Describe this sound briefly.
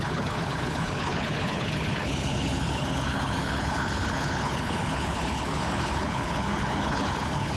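Heavy diesel truck engine idling steadily.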